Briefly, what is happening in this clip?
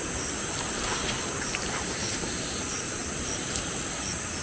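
Insects chirring steadily in a high, thin drone over a continuous low rushing noise, with a few faint chirps.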